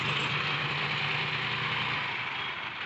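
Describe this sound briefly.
John Deere 5005 tractor's diesel engine running as it works a front loader through soil.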